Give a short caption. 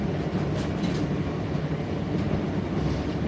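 Indesit IDC8T3 condenser tumble dryer running: a steady low rumble from the turning drum.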